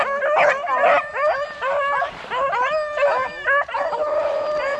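A pack of rabbit-hunting dogs baying together in full cry, several voices overlapping: the sound of hounds running a rabbit. Near the end one dog holds a long drawn-out howl.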